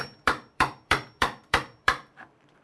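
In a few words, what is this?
hammer and chisel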